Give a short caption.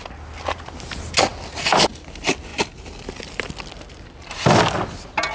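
Steel shovels digging into a pothole, scraping and crunching through loose gravel, soil and broken asphalt chunks in a series of irregular strokes with clinks of stone.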